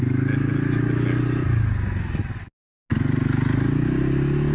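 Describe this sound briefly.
Engine of a small motor vehicle running at low, creeping speed, its pitch wavering up and down as it follows the cattle.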